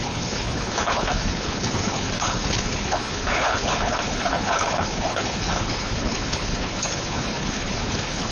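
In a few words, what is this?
paintbrushes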